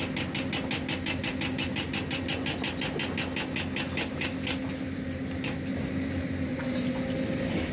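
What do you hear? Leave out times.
Hyundai crawler excavator's diesel engine running with a steady hum and a rapid, even clatter while the machine digs and loads rock.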